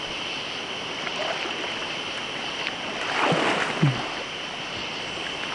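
River water rushing steadily, with a person splashing through it about three seconds in.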